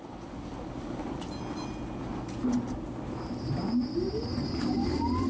Soundscapes > Urban
final tram 26
Tram Sound captured on iphone 15 Pro.
finland, hervanta